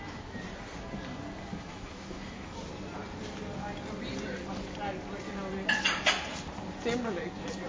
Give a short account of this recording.
in front of a media market strange noises distort the recording or better: the recording becomes a sensor for the radiation that distorts the sound